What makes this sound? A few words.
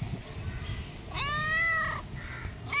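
cat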